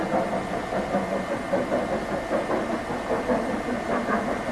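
Double-headed steam locomotives, a War Department 2-10-0 and an LMS Black 5 4-6-0, working hard up a 1 in 49 gradient out of sight: distant, rapid chuffing exhaust beats, about three a second.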